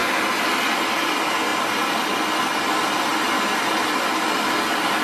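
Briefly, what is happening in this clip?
Vortex brazing torch burning MAP gas, its flame running with a steady, even hiss while it heats a metal fitting until it glows red.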